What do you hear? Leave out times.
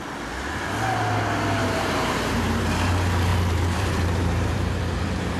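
Rally car engines accelerating hard past, revving up and shifting through the gears, one car after another.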